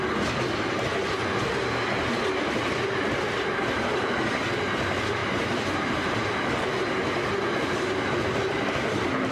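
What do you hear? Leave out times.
A diesel-hauled container freight train, led by three locomotives of the 81, X and G classes, approaches with its engines growing steadily louder.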